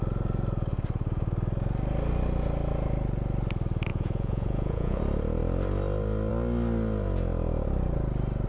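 Bajaj Dominar 400's single-cylinder engine running on the move, its pitch rising and then falling once past the middle as the throttle is opened and eased off.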